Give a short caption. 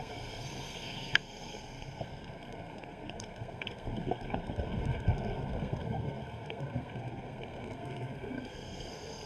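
Scuba regulator breathing heard underwater.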